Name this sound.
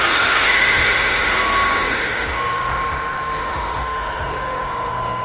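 metal cutting saw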